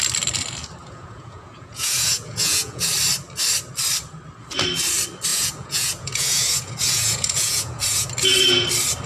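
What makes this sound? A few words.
spray can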